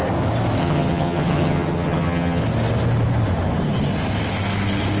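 Dirt-track stock car engines running at low speed as the cars roll past in line, a loud steady sound with a slightly shifting pitch.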